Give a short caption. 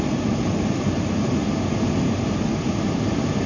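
Steady road and engine noise heard inside a car's cabin while it drives at an even speed: a constant low rumble with no changes.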